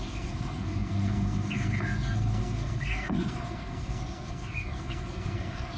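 Cloth rag rubbing and buffing furniture polish on a metal exhaust tip, with one sharp knock about three seconds in.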